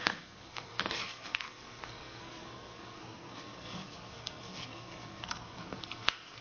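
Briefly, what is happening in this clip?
Handling noise from a BlackBerry phone held and turned over on a tile floor: a few short light clicks and taps over a steady hiss.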